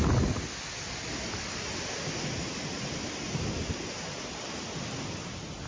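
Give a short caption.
Steady rushing noise of falling water, heard in several clips joined by abrupt cuts.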